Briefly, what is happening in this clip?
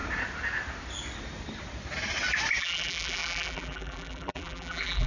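High-pitched chirping animal calls.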